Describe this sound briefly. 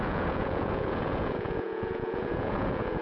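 Racing quadcopter's Sunnysky 2204 brushless motors and propellers whining loudly through the onboard camera's microphone, over a dense rush of air noise. The pitch rises and falls with the throttle.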